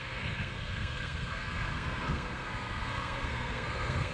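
Land Rover Defender engine running as it drives through deep floodwater, under a strong low rumble of wind buffeting the microphone.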